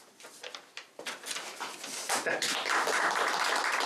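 Small audience applauding: a few scattered claps at first, thickening into steady applause about two seconds in.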